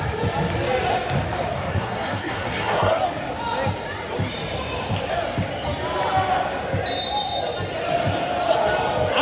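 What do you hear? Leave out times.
Basketball game sounds in a gymnasium: a ball bouncing on the hardwood floor and short sneaker squeaks, under indistinct chatter from players and spectators, all echoing in the hall.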